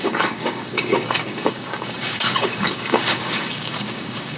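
Close-miked mouth sounds of someone eating shrimp in butter sauce: soft wet smacks and chewing clicks, with one sharp, much louder click about halfway through.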